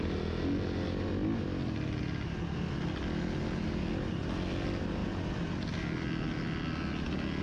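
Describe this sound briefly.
Motocross dirt-bike engines revving up and down as they race. The sound is steady and loud, with pitch rising and falling through the gears.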